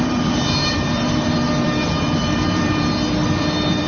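QUICK UA-481 CNC router cutting a wooden board, its spindle and cutter making a steady, loud machine drone with several held whining tones.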